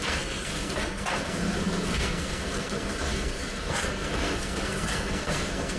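Passenger train running along the track: a steady low rumble with irregular sharp wheel clacks over the rails.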